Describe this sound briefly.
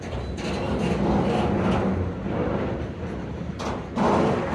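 Container freight train rolling past, a continuous rumble of steel wheels on rail.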